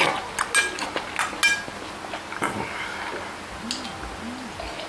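Metal spoon clinking against a small stainless-steel bowl: about four sharp, ringing clinks in the first two seconds, then softer, scattered eating sounds.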